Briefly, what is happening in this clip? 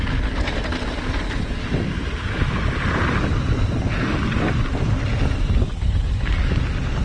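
Wind rushing over the microphone of a camera riding on a mountain bike as it descends a dry dirt trail. Under it are the tyres rolling over dirt and scattered knocks and rattles from the bike over bumps.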